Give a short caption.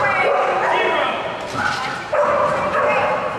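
Dogs barking and yipping over indistinct talking, with a few sharp thumps.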